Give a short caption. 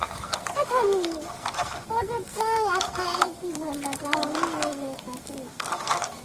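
Steel spoon stirring sugar into mango juice in a steel bowl, with scattered clinks and scrapes against the metal.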